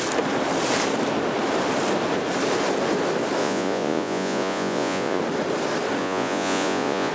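Wind buffeting the microphone over water rushing along a boat's hull under way, with repeated hissing splashes of spray.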